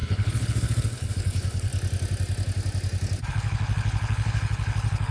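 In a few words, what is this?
truck engine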